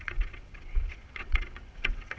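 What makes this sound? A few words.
footsteps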